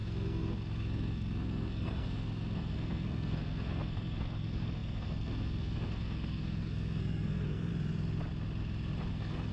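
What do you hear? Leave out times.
Motorcycle engine running while riding, over a steady rushing noise.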